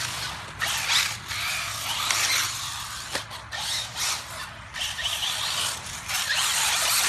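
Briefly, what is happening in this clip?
Kyosho Inferno MP9e electric 1/8-scale four-wheel-drive RC buggy driving laps on a dirt track.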